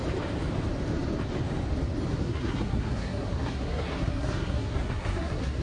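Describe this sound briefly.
Double-stack intermodal train's loaded well cars rolling past, a loud steady rumble of steel wheels on rail with scattered clicks as the wheels cross the rail joints.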